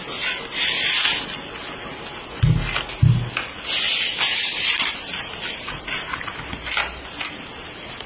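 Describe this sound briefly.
Paper flaps of a cut-out anatomy model rustling as a hand lifts and folds them back.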